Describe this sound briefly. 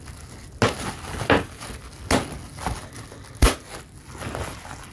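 Bubble wrap being popped by hand: sharp single pops at irregular intervals, sometimes two or three close together, with plastic crinkling between them.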